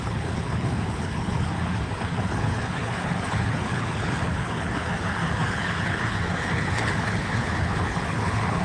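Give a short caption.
Steady road and tyre noise heard inside a car cabin at freeway speed, a continuous low rumble under a hiss.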